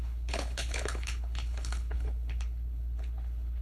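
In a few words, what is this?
candy bag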